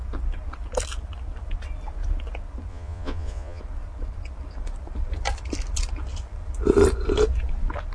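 Close-miked chewing and crunching of a chocolate-coated cake, with many small sharp crackles and clicks as the thin chocolate shell breaks in the mouth. A brief louder mouth sound comes about six and a half seconds in.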